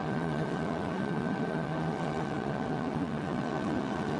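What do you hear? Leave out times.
Kintetsu commuter electric train running, heard from the driving cab: a steady rumble of wheels on track with a motor whine on top.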